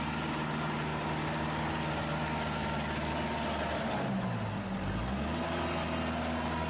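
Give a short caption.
Kubota L4740 compact tractor's diesel engine running steadily as the tractor drives around the field, its sound dipping briefly a few times.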